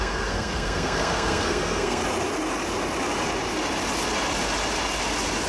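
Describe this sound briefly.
An empty freight train of hopper wagons behind a class 233 diesel locomotive passes.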